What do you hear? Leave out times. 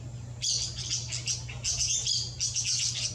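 A flock of golden-winged parakeets (Brotogeris chrysoptera) chattering.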